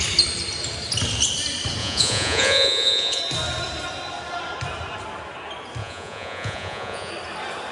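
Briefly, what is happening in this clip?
Sounds of a basketball game on a hardwood gym floor: a ball bouncing in irregular strokes, with players' voices and shouts echoing in a large hall.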